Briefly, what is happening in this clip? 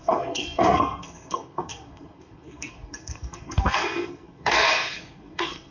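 Wire whisk and stainless steel mixing bowl clanking and clinking as they are fitted onto a stand mixer.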